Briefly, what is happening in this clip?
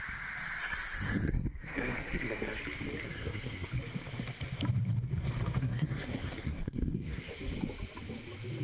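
Muffled water sloshing and gurgling around a camera held underwater, over a steady hiss.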